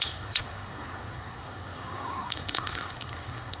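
Two sharp strikes of a high-carbon steel striker against flint, about a third of a second apart, striking sparks onto char cloth to start a fire. Near the end, faint crackly rustling of a dry fibre tinder bundle being handled.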